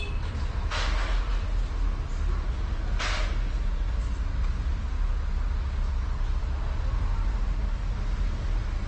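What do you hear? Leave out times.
Steady low rumble of street traffic.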